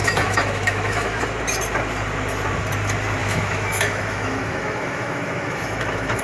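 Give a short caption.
A JCB crawler excavator's diesel engine runs steadily at a low hum.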